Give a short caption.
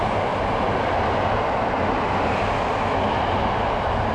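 A long passenger train hauled by a Pesa Gama (EU160) electric locomotive runs past at speed, and its 13 coaches' wheels make a steady rumble and clatter on the rails.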